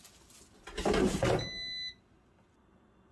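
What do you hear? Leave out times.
Kitchen handling knocks around an air fryer.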